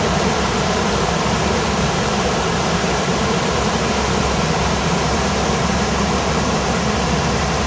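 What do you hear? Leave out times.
Creek water rushing steadily over a low rocky cascade into a pool.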